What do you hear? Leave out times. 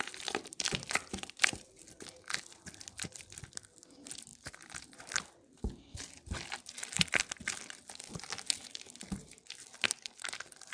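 Soaked, crumbled bar soap squeezed and kneaded in gloved hands, giving irregular wet crunching and crackling.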